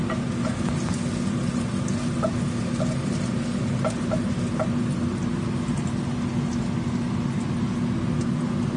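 Chopped garlic sizzling in oil in a nonstick wok as it is sautéed, stirred with a spatula that makes a few light taps against the pan. A steady low hum runs underneath.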